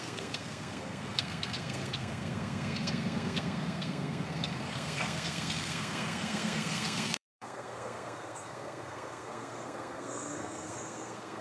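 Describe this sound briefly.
Outdoor ambience.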